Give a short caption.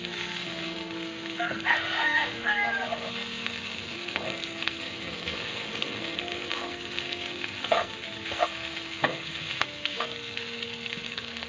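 Rice stirred and scraped with a metal spatula in a frying pan, with a light sizzle.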